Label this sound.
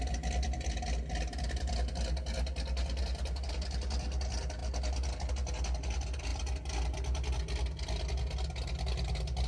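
car exhaust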